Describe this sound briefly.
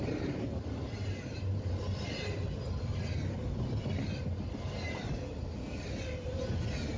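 CSX freight train's cars rolling past, wheels clicking over rail joints in a steady repeating rhythm over a low rumble, with some wheel squeal.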